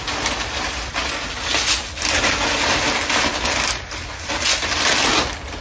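Wood shavings rustling as they are scooped by hand from a bag of bedding and scattered onto a layer of shavings, with the bag crinkling; several louder rustles come in the middle.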